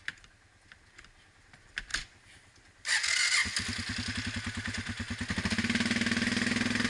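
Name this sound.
ATV engine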